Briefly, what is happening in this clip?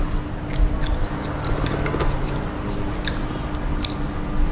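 Close-miked chewing and biting of sauce-coated fried chicken, with scattered sharp clicks and crunches of the coating, over a steady low hum.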